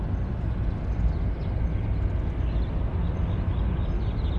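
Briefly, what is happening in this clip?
Jet engines of a departing Airbus A330 freighter.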